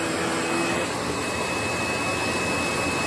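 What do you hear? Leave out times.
Panasonic MC-V5005 bagged upright vacuum with a 12-amp motor running on a hard floor, a steady rushing whine with a high tone held throughout.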